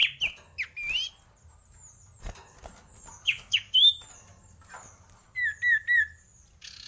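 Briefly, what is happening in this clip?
Common iora (cipoh) singing.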